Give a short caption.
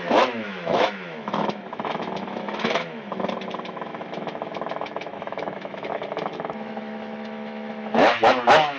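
Race motorcycle engine running after a roller start, blipped several times with the pitch falling back after each rev.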